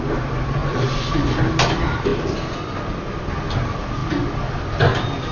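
Hydraulic passenger lift, taken for an Otis Gen2, travelling: a steady hum with a thin steady whine above it. A sharp click about one and a half seconds in and another near the end.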